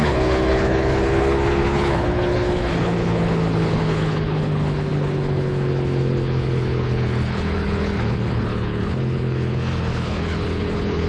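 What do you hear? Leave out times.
BMW F900R's parallel-twin engine running under way at road speed, with a steady rush of wind and road noise.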